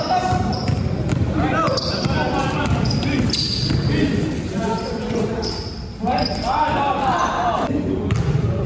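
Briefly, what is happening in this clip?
A basketball bouncing on an indoor court floor with repeated sharp thuds during play, echoing in a large gym.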